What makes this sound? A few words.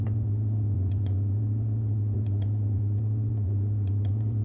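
computer mouse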